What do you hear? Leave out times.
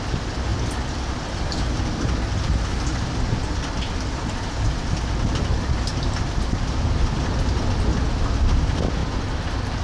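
Steady rain falling in a thunderstorm.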